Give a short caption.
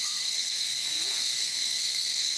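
Insect chorus: a steady, unbroken, high-pitched drone, with a few faint short chirps scattered through it.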